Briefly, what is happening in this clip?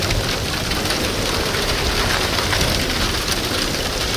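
Steady patter of precipitation: an even hiss, dense with fine crackles.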